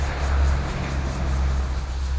永安村, Luye Township - Cicadas sound
Cicadas sound, Birdsong, Traffic Sound